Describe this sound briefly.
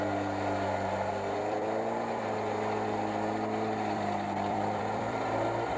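Off-road 4x4 engines revving under load, first a UAZ-469 in mud and water, the revs rising and falling.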